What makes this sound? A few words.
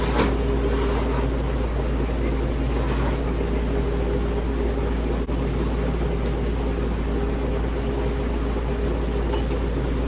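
hammer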